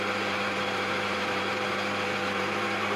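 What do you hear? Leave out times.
Metal lathe running with a steady hum while a carbide insert tool turns bronze bar stock.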